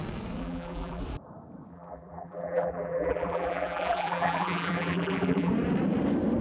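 Military fighter jet flying low overhead: a loud jet roar with a sweeping, whooshing phasing as it passes. The sound changes abruptly about a second in and cuts down sharply near the end.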